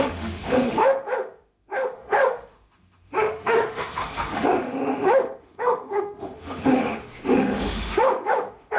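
Dog barking loudly and repeatedly, in quick runs of several barks separated by short pauses.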